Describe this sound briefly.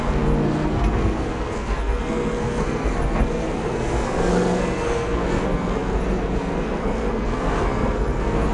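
Aston Martin Vantage GT8's V8 with its titanium exhaust, heard from inside the cabin.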